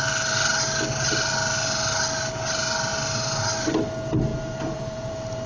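Camshaft grinder machinery running with a steady hiss and hum. About three and a half seconds in, the hiss stops and a few metallic clicks and one sharp knock follow as the indexing is switched to another lobe's position.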